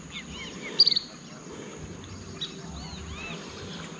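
Birds calling, a scatter of short arching chirps, with one sharp, loud burst about a second in.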